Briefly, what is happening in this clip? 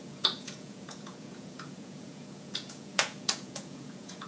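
Scattered sharp clicks and light taps from hands meeting and moving while signing, over a steady low room hum.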